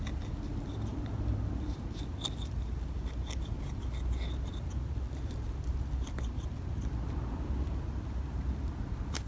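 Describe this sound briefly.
Small scissors snipping and scraping at hair wound around a plastic vacuum brush roll, with the roll handled.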